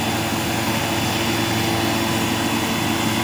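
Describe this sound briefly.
Large-scale radio-controlled Agusta A109K2 model helicopter hovering and descending to land, its motor and rotors making a steady whine.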